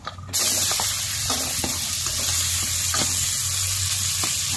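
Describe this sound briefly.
Bay leaves frying in hot oil in a kadai with a faint sizzle.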